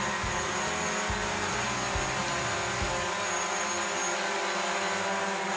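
DJI Mavic Pro quadcopter flying indoors: the steady, many-toned whine of its four motors and propellers, with a few low thuds in the first half.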